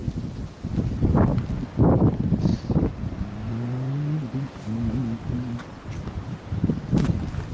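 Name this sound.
motorcycle engine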